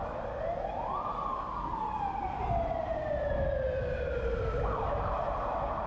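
Emergency vehicle siren: a rapid yelp switches to one slow wail that rises for about a second and falls over the next few seconds, then goes back to the rapid yelp near the end. A low rumble of road traffic lies underneath.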